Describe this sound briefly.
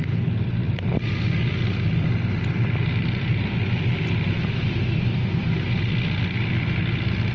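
Fiat 640 tractor's diesel engine running steadily under load, driving a straw chopper that cuts wheat stubble into chaff.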